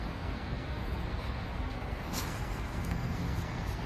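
Steady road traffic noise, mostly a low rumble.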